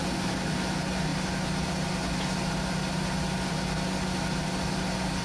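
Steady background room noise: a constant low hum with a faint hiss. No distinct clicks or scraping stand out.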